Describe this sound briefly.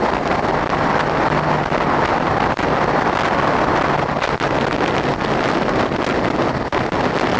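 Motorcycle riding at road speed, its engine running under a steady rush of wind over the microphone.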